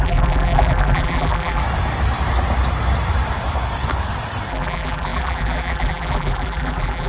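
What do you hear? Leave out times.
Evening insect chorus of crickets.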